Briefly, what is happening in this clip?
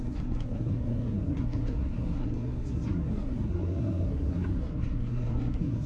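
Takeuchi TB2150 excavator's diesel engine running steadily while digging, with a few short knocks scattered through.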